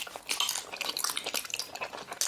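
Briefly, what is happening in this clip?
A person chewing raw tuna sashimi with open-mouthed smacking, a dense irregular run of short, soft mouth clicks and squelches.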